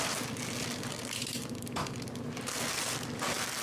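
Clear plastic shipping bag crinkling in several bursts as a packed daypack is pulled out of it.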